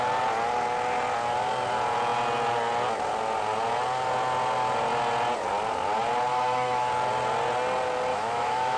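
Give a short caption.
Two Stihl two-stroke chainsaws running at high revs while ripping a large timber lengthwise into boards.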